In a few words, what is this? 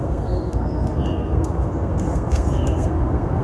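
bird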